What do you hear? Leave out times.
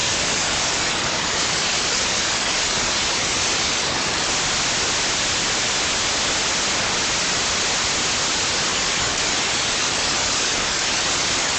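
Loud, steady hiss of static that does not change, with no speech coming through it.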